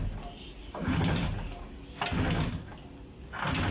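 Yamaha YB 100's two-stroke single-cylinder engine being kick-started over and over, about three kicks here, each a clatter of the kick lever and the engine turning over without firing. The engine won't start because no spark current is reaching the plug.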